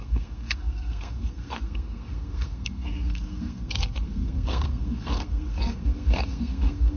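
Close-up crunchy chewing of spicy apple snail salad, with many small sharp crunches. About three and a half seconds in there is a bite into a raw green fruit or vegetable.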